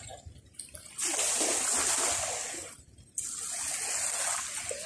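Sea water washing onto the shore in repeated hissing surges, each a second or two long, with short lulls between them.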